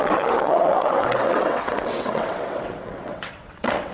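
Skateboard wheels rolling over concrete, the rolling noise fading away over a few seconds, then a single sharp clack of a board near the end.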